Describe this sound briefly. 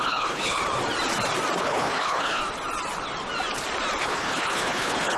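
Many birds calling at once: short, repeated calls overlapping continuously.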